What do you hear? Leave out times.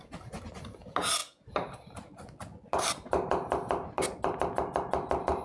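Chef's knife mincing garlic on an end-grain wooden cutting board: a few scattered taps.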